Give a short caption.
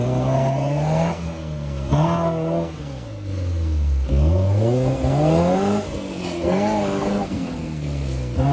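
Maruti Suzuki Gypsy's petrol engine revving up and down over and over.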